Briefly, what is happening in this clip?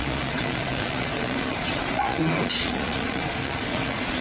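Plates and a serving dish clinking and tapping at irregular moments as people eat at the table, with a faint steady low hum underneath.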